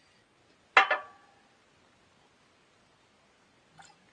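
A single sharp glass clink about a second in, ringing briefly as a glass whisky bottle knocks against a glass mug or is set down on the table. Faint splashing near the end as water starts pouring from a plastic bottle into the glass mug.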